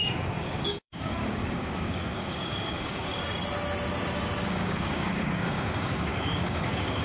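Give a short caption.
Street traffic at a busy junction: a bus, auto-rickshaws and motorbikes running past.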